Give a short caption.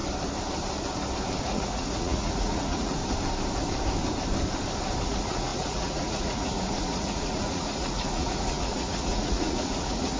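Bizon Z056 combine harvester's diesel engine running steadily while its unloading auger pours grain into a trailer with a loud, steady hiss.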